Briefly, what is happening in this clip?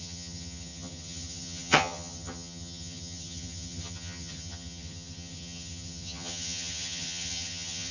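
Butter sizzling on a hot Blackstone flat-top griddle.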